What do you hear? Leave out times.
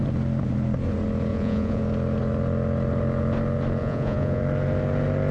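Yamaha MT-07's parallel-twin engine running through an aftermarket MIVV Delta Race exhaust at high road speed in fifth gear. Its pitch climbs slowly under throttle and drops back several times as the throttle is eased, over steady wind rush.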